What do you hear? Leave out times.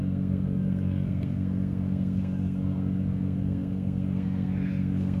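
A small engine running steadily at an even speed, a low hum that does not change.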